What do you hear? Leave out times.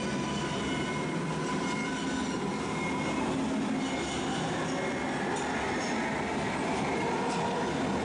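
MARTA rapid transit train pulling out of an underground station platform, its cars running past with a steady, loud rumble.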